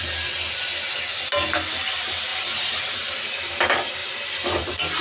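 Ginger-garlic paste sizzling in hot oil and onion paste in a metal kadhai, a steady hiss throughout. A slotted metal spoon scraping the paste in knocks sharply several times, twice around one and a half seconds in and again about three and a half and four and a half seconds in.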